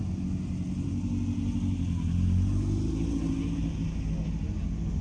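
A car engine running, its pitch rising briefly about halfway through and then settling again.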